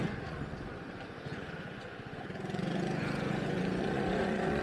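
Small motorcycle engine under way: the engine note drops back for a second or two, then climbs steadily in pitch as the bike accelerates.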